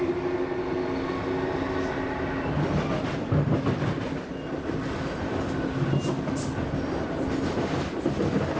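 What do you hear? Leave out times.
Class 317 electric multiple unit heard from inside the carriage while running.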